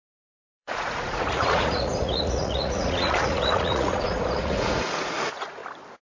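Water splashing and gurgling against a boat's hull, starting about half a second in and cutting off suddenly near the end. A few short high chirps sound over it.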